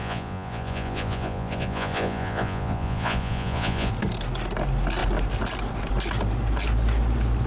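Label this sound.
hand tools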